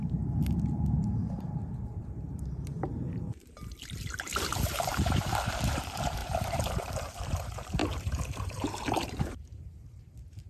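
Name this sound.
pouring water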